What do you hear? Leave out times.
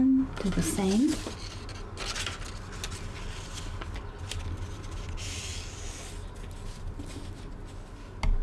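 Paper and card rustling and sliding on a desk as card mounts, envelopes and printed sheets are handled.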